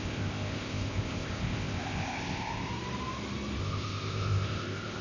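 A distant motor vehicle: its engine note rises slowly and steadily in pitch for about five seconds and falls away near the end, over a steady low rumble.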